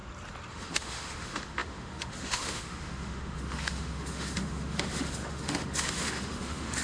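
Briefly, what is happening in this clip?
Wind rumbling on the microphone over open river water, with irregular small clicks and splashes of water around the kayak.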